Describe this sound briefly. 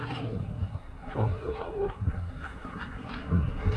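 Wind rumbling and buffeting on the microphone in irregular gusts.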